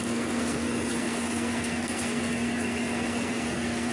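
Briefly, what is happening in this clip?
Inside a King Long XMQ6871CY bus: the steady hum of the engine and air conditioning.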